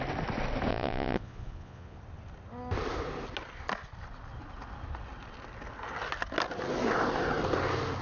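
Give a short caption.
Polyurethane skateboard wheels rolling on a concrete bowl, with the trucks grinding along the bowl's coping and several sharp clacks of the board hitting concrete and coping.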